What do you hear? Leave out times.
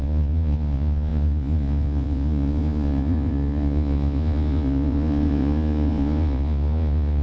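Quad ATV's engine running under way, its pitch rising and falling a few times as the throttle changes.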